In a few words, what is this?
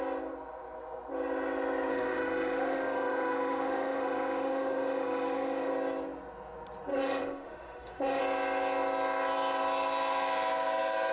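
train horn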